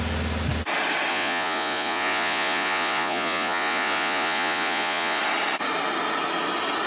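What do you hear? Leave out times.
Finishing tools working a wood carving in turn.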